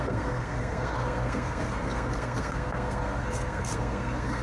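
Steady low hum of a small fan running, with a couple of faint clicks.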